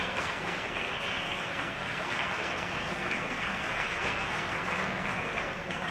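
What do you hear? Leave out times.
Audience applauding at an ice rink, the clapping slowly dying down.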